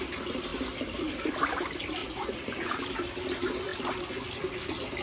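Steady running, trickling water in an aquaponics fish pond, with small splashes from a hand moving through the surface.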